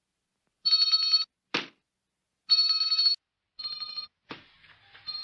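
Small hand bell rung in quick shakes: four short bursts of rapid ringing, the later ones fainter. There is a short thump after the first burst and a couple of clicks near the end.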